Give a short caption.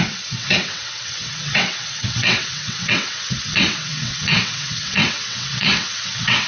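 Kitchen knife slicing a zucchini into strips on a cutting board.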